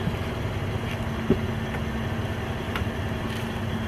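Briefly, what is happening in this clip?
Tow vehicle's engine running as it slowly pulls the trailer forward so the wheel rides up onto the jack.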